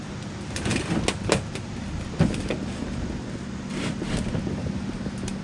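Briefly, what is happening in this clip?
A sheet of metal being handled and shifted on a workbench, giving a few short knocks and scrapes, over a steady low hum.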